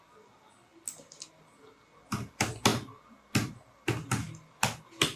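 Typing on a computer keyboard: a few faint ticks, then from a couple of seconds in about ten separate keystrokes at an uneven pace.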